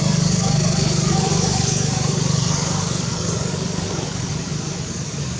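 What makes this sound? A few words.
vehicle engine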